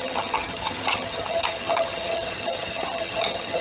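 A few light clicks and taps, about five spread over the few seconds, as small craft pieces (pearl beads and a wooden sequin) are picked up and handled on the tabletop.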